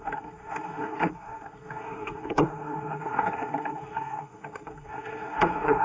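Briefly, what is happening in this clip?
Sewer inspection camera push cable being worked back and forth: irregular scraping and rattling with sharp knocks.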